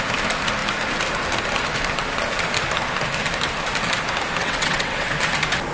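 Model railway freight wagons rolling along the track: a steady rattle with rapid fine clicking, which stops abruptly about five and a half seconds in.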